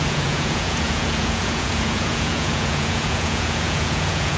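Heavy rain falling on open river water: a steady, even hiss of countless drops striking the surface, with a steady low hum underneath.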